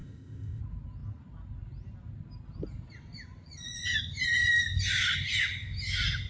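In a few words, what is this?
bird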